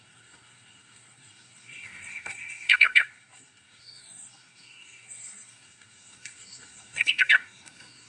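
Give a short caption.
Yellow-vented bulbul (trucuk) calling.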